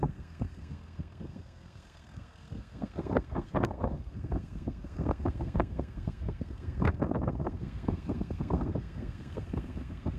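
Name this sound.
tractor engine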